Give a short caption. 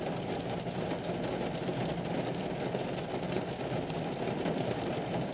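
Steady rain falling on an umbrella: a dense, even patter of drops that keeps up without a break.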